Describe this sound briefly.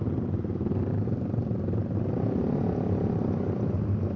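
Motorcycle engine running at low speed through a Pro Liner Short aftermarket exhaust on a Suzuki GSX.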